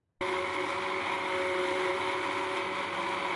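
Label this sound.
blender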